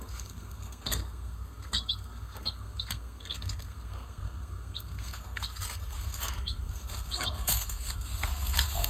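Week-old White Leghorn chicks peeping softly in short, high, scattered peeps, with a few faint clicks of beaks pecking at feed. A low steady hum runs underneath.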